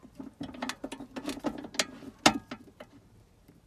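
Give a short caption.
Ratcheting wrench clicking in quick runs as a bolt is tightened down inside a metal console safe.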